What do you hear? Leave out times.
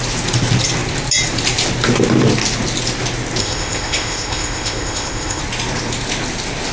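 Handling noise.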